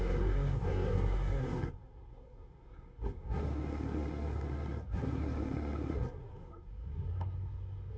Sound effects > Vehicles
The annoying sound of a giant SUV vehicle driving nearby, rattling your vehicle apart with the ridiculously low-end bass blasting through their in-car stereo system.